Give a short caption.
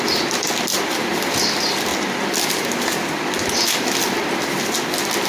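Plastic courier mailer being torn open and handled, crinkling and rustling with scattered sharp crackles, over a steady low background rumble.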